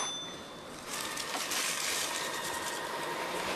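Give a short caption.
Ecovacs Deebot Ozmo T8 robot vacuum starting a cleaning run.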